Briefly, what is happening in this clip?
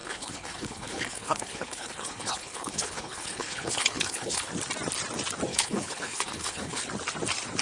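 Burro hooves and runners' footsteps on a dirt road, close up from a camera riding on the burro's pack saddle: an uneven run of short knocks and steps, with voices in the background.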